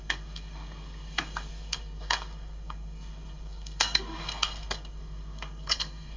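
Plastic parts of a Transformers Voyager Megatron action figure clicking and clattering as they are twisted, unclipped and pried apart by hand, with scattered sharp clicks and a few louder clusters near the middle and toward the end, over a steady low hum.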